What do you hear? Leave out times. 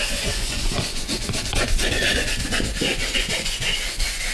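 A leather brush scrubbing a foam-covered leather car seat: faint, irregular scratching and rubbing strokes as the leather cleaner is agitated into the leather.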